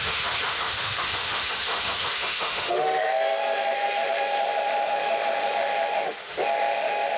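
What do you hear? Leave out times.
Steam locomotive working hard, its exhaust chuffing and hissing.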